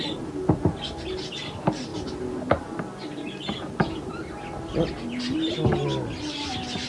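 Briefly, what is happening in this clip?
Many budgerigars chirping and chattering.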